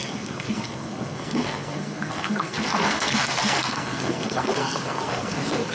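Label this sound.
water splash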